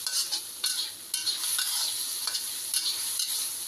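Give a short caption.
Metal spatula scraping and stirring tofu and minced meat around a wok, in irregular strokes, over a steady sizzle of the frying sauce.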